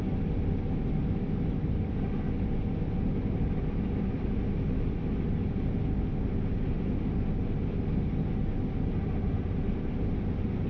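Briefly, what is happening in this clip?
New Holland CR5.85 combine harvester running under load while harvesting, heard from inside the cab: a steady drone of engine and threshing machinery with faint steady humming tones.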